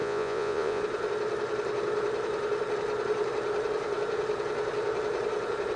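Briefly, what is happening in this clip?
PM-727 benchtop milling machine running with its spindle turning a roughing end mill, a steady hum.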